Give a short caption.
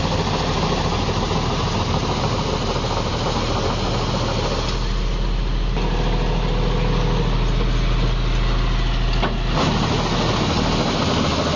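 John Deere 5050D tractor's three-cylinder diesel engine running steadily under load while pulling a rotavator through deep mud.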